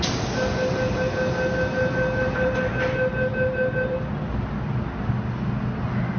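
Door-closing warning tone on an MTR Island Line M-Train, a steady beeping that lasts about four seconds while the train doors and platform screen doors shut, with a couple of clicks as they close. A hiss starts at the beginning and fades. Under it all is the low rumble of the train starting to pull out of the station.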